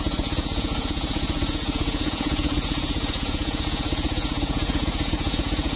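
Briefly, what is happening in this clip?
Engine-driven circular saw bench running steadily while its blade rips coconut-trunk planks.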